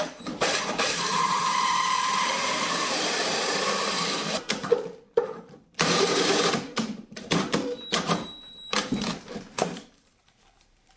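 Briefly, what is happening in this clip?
Cordless drill driving a hole saw through a plywood bench top.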